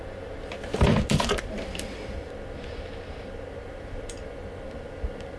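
A quick cluster of knocks and clicks, as of things handled on a desk, about a second in, then a couple of faint ticks, over a steady low room hum.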